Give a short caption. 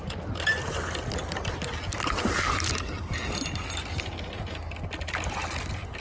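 Spinning reel's gears and drag ticking as a hooked salmon is played on the rod, with a few louder handling knocks.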